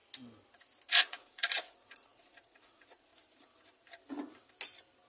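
A few sharp metallic clinks and taps of hand tools and parts being handled, the loudest a pair about a second and a half and one and a half seconds in, and another near the end, with a couple of softer knocks between.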